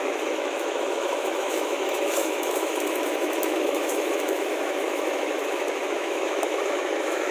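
Steady mechanical whirring with light rattling and scattered small clicks.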